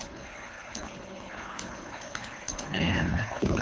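Single sharp computer mouse clicks under a faint steady hum, then about three seconds in a louder run of quick keyboard typing.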